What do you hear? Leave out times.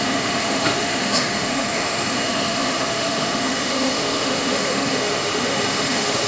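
1979 Kenwood Chef A901E stand mixer switched on at its lowest speed, its motor running with a steady whirr as the folding tool turns through thick cake batter.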